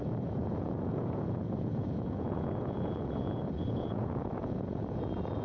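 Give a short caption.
Steady wind roar buffeting the microphone of a moving vehicle, mixed with engine and road noise.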